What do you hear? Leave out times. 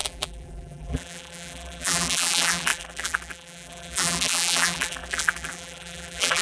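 Car tyre crushing coloured glass light bulbs, the glass crackling and crunching. After a short pause come four separate bursts of cracking and crunching as the tyre crushes a pair of painted eggs.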